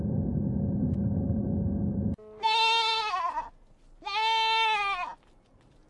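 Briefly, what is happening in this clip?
A steady low rumble that cuts off suddenly.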